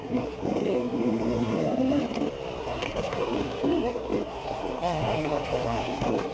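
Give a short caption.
Off-road racing motorcycle engine under hard riding, its revs rising and falling again and again as the throttle opens and closes, with occasional knocks.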